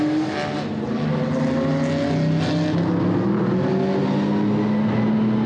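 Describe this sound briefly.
Pagani Zonda GR race car's 6.0-litre Mercedes-AMG V12 running loud.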